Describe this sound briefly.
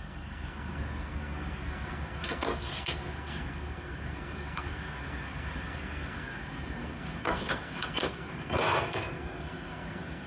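Cabinet and fridge doors opened and closed, with latches and handles clicking.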